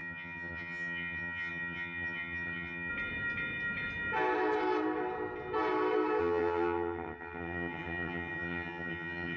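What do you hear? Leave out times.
Amtrak Hiawatha train led by a Siemens Charger SC-44 locomotive approaching with a low rumble.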